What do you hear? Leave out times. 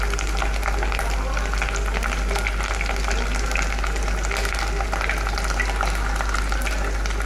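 Pieces of dried Bombay duck (loitta shutki) sizzling in hot oil in a pan, a steady hiss full of small crackles and pops, with a spatula stirring them.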